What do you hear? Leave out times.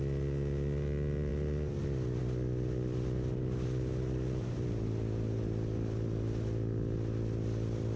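Yamaha MT-15's single-cylinder engine through an Akrapovic aftermarket exhaust, ridden on the road.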